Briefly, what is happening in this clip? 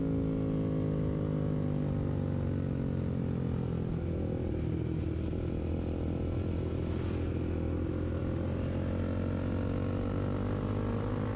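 Motorcycle engine running under way, holding a steady speed.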